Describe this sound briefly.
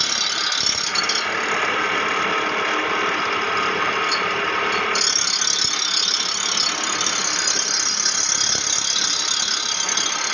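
Reel grinder sharpening a greensmower's cutting reel: the reel spins against the grinding wheel, making a loud, steady grinding of metal on stone whose tone shifts a few times.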